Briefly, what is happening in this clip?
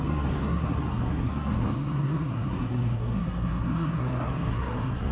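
John Deere 6930 tractor's six-cylinder diesel engine running steadily while pulling a cultivator.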